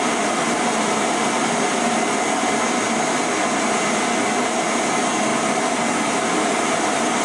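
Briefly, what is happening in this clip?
Vacuum cleaner running steadily: an even, unbroken rushing hiss, with a faint steady whine underneath.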